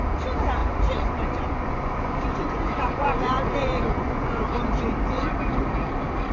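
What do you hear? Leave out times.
Road and engine noise inside a moving car's cabin, picked up by a windscreen dashcam: a steady low rumble of tyres and engine at road speed.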